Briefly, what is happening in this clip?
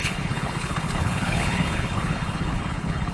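Motorcycle or scooter engine running with steady low road rumble, heard from a moving two-wheeler.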